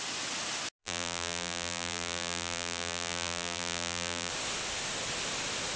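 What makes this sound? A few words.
river rapids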